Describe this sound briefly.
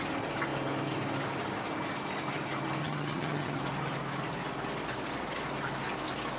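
Twin-engine turboprop transport plane flying past: a steady rushing noise of engines and propellers, with a low propeller drone that steps up and down in pitch.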